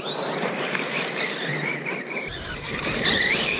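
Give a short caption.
Electric RC buggy's brushless motor whining, its pitch sliding up and down with the throttle, over the crunch of its tyres on loose gravel.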